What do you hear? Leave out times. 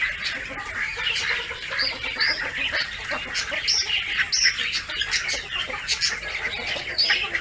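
Muscovy ducklings peeping as a flock: a dense, unbroken run of short high peeps, with clearer, higher single peeps standing out now and then.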